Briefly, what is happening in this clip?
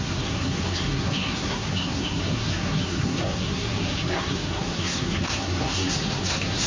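Water splashing and sloshing in an aluminium basin as raw pork is washed and rubbed by hand.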